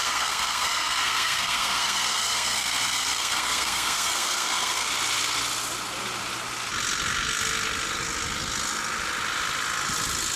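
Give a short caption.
Diesel engine of a small narrow-gauge train locomotive idling steadily, with a low, even hum.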